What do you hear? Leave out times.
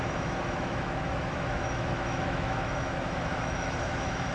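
Jetfoil's gas turbines running steadily: a constant turbine whine and rumble with a few held tones.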